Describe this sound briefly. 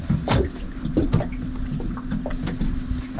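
Scattered clicks and knocks as a freshly caught hairtail is handled and unhooked in a small boat, over a steady low hum.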